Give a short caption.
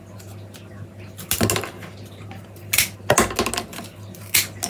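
Hand secateurs snipping through willow rods, trimming the loose ends off a woven willow wreath hoop: a series of sharp, crisp snips at irregular intervals.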